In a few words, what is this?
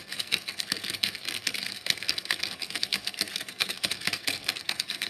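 toy figures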